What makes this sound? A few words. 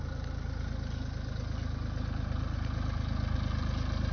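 tractor engine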